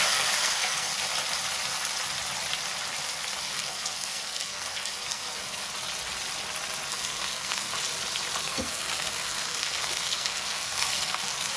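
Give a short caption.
Chopped onions dropped into hot oil for plov: a sudden loud sizzle that settles into steady frying.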